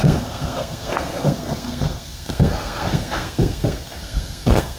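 Soft, irregular thumps and taps of someone walking with a handheld camera on a hard floor, about one or two a second, with a sharper click near the end.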